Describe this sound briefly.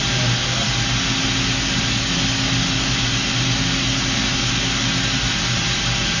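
Doosan DNM 5700 vertical machining center with its spindle running at a steady speed and no cutting.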